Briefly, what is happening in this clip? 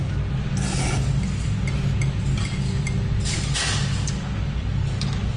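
Eating noodle soup: a few short, noisy slurps.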